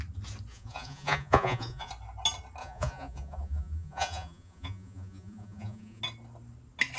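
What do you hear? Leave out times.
A utensil stirring and scraping in a mixing bowl.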